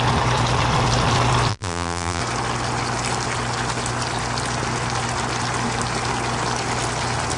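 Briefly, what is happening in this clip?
Pork ribs simmering in a thickened soy-and-vinegar sauce in a frying pan, the sauce bubbling steadily over a constant low hum.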